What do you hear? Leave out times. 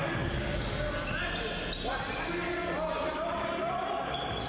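Live basketball game in a gym: voices of players and coaches calling out and echoing in the hall, with the ball bouncing on the hardwood court now and then.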